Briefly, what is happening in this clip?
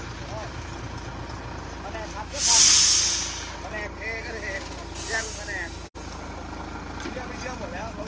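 A concrete mixer truck's diesel engine running steadily.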